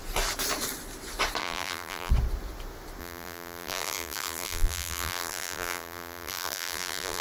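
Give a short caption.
Scissors snipping through graph paper glued onto a sheet of computer paper, in runs of quick cuts with short pauses between them.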